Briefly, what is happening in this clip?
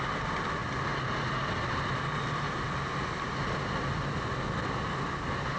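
Motorbike riding along: a steady low engine hum under wind and road noise.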